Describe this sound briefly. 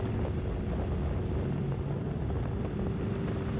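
Sea-Doo personal watercraft running steadily at speed: a low engine and jet-pump drone with a steady hum, mixed with wind rushing over the microphone.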